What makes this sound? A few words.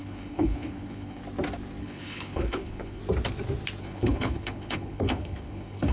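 knocks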